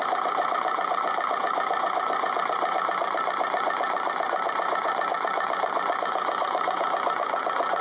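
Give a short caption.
Ferguson TEF-20 tractor's four-cylinder diesel engine running with a steady, even pulse while misfiring on three cylinders: number three is dead, which the owner puts down to its injector nozzle.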